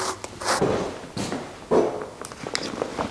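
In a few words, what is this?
brush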